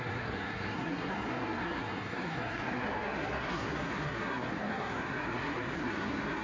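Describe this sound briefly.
Steady road traffic noise from a busy town centre.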